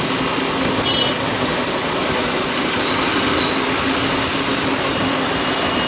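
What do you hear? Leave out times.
Road traffic noise heard while riding through city traffic.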